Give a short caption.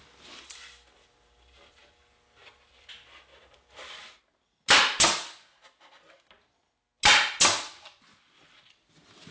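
Pneumatic brad nailer firing into plywood.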